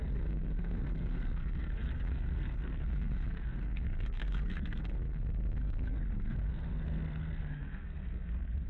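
Abarth 500 running fast over gravel, heard through a camera hanging below the door mirror. There is heavy wind buffeting and tyre-on-gravel roar, with stones clattering against the body in spells. The noise eases off about seven seconds in as the car slows.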